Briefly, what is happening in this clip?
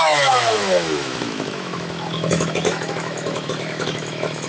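Kawasaki two-stroke brush cutter engine running at high revs.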